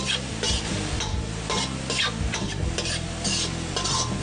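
Vegetables sizzling in a wok while a metal spoon stirs them, scraping and clicking against the pan every half second or so.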